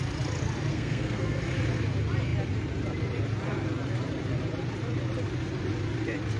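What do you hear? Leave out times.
Outdoor street ambience: a steady low hum of passing traffic and engines with the indistinct voices of a gathered crowd.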